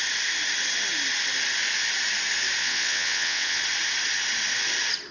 Sound effects > Objects / House appliances
A cordless drill driver starting, running and stopping.